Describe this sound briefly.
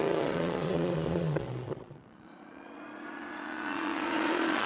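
Dodge Challenger Hellcat's supercharged 6.2-litre Hemi V8 exhaust.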